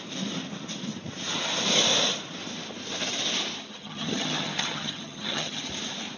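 Skis sliding and carving on snow through turns: a hissing swish that swells every second or two, loudest about two seconds in.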